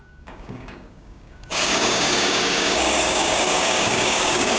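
Power screw gun driving a self-tapping screw through an aluminum L-bracket into an aluminum column, starting a little under two seconds in and running steadily. Before that, faint handling of the screw as it is set.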